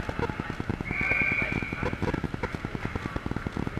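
Ice hockey rink noise: a steady patter of clicks and taps with voices in the background. A brief, high, steady tone about a second in is the loudest thing.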